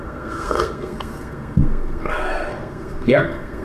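A man sipping a drink from a mug, with a low thump a little under two seconds in, then a breathy exhale and a short voiced grunt near the end, the loudest sound.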